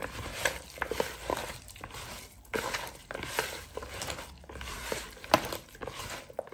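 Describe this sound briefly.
A bare hand mixing and squeezing a damp pakora mixture of shredded vegetables, flour and spices in a plastic bowl: a steady, irregular run of squishing and crunching.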